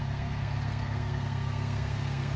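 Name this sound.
truck engine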